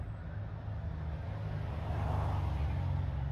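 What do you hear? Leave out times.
Road traffic from a nearby road: a steady low rumble.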